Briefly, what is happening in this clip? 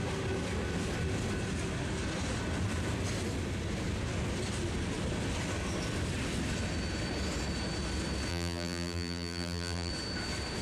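Freight cars of a BNSF mixed freight train rolling steadily past, wheels running over the rails.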